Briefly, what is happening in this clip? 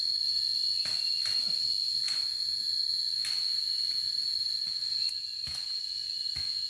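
Steady high-pitched drone of forest insects.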